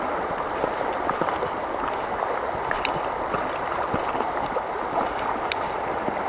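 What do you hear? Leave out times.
Shallow river running fast over a cobble bed, a steady rush of water.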